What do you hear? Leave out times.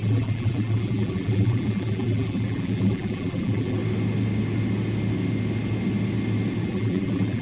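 Boeing 777-300ER's GE90-115B turbofans running at low, taxi thrust, heard from inside the cabin: a steady drone with a strong low hum that holds level throughout.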